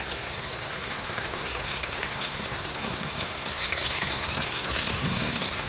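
Flour-coated jackfruit pieces shallow-frying in hot oil in a wok: a steady crackling sizzle of many small pops, a little louder in the second half.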